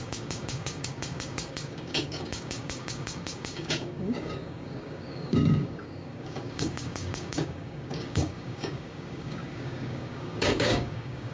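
Rapid, evenly spaced clicking, about six clicks a second, typical of a gas stove's electric igniter sparking, in a run of about four seconds and again briefly a few seconds later. A single loud knock about five and a half seconds in and a short clatter near the end come from the non-stick wok being handled and set on the burner.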